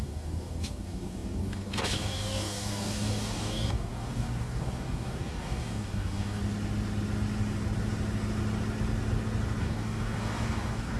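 Cabin sound of a 1999 Jeep Grand Cherokee V8 under way: a steady low drivetrain drone that shifts in pitch about five and a half seconds in. The owner hears a subtle whining, clacking noise in 2nd to 4th gear under throttle on a cold engine and thinks it is the transmission. About one and a half seconds in, a click opens a whine that lasts about two seconds and stops abruptly.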